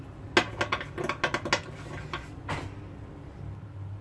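Metal spoon stirring a thick mayonnaise-and-ketchup sauce in a glass bowl, clinking and scraping against the glass. A quick run of clicks comes about half a second in, then a couple more, and it goes quieter toward the end.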